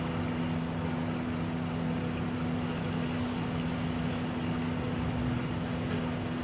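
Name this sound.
hum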